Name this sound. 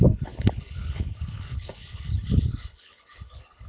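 wind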